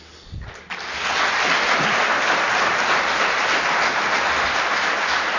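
Audience applauding, the clapping starting about half a second in and easing slightly toward the end.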